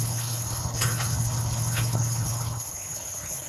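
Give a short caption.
Vintage Coleman 425E white-gas camp stove burner lit and burning with a low rushing sound that grows louder.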